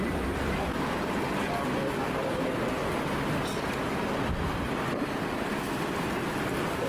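Steady, even hiss that does not let up.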